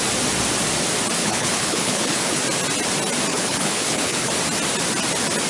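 Steady hiss of static or recording noise, with a few faint ticks in the second half.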